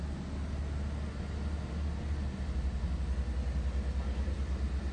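Apron bus's engine and drive noise heard inside the cabin: a steady low rumble that turns into a fast, even pulsing about halfway through.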